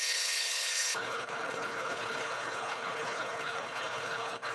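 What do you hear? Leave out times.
Metal lathe running with a parting tool cutting into the spinning workpiece to part it off.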